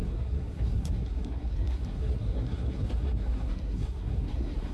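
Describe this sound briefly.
Cabin noise inside an Airbus A320neo on landing: steady engine and airflow rumble with a faint hum.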